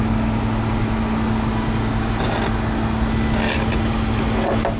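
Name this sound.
machine hum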